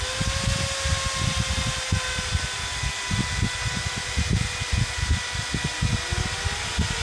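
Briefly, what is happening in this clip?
Four Dell PowerEdge R710 server fans starting up on a fan controller. After a few clicks.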